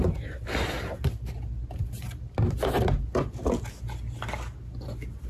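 Hands handling a cardboard craft sign and a spool of ribbon on a tabletop: short, faint rustles and scrapes, one cluster right at the start and another about two and a half to three and a half seconds in.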